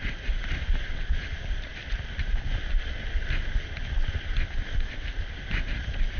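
Norco Bigfoot fat bike riding over packed snow singletrack: a steady, uneven low rumble of the wide tyres and bike over the bumpy trail, with a hiss of snow and a few short sharp clatters from the bike as it hits bumps.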